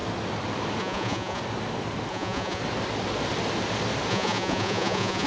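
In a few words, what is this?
waves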